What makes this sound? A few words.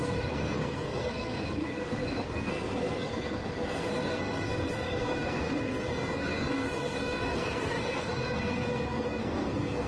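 freight train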